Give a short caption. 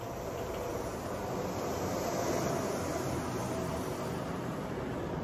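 A passing train rumbling heard from inside a pedestrian tunnel.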